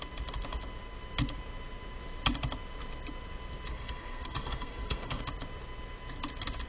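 Computer keyboard keystrokes: about a dozen separate, irregular key presses with pauses between them, some in quick pairs, as a typed command is deleted key by key and retyped.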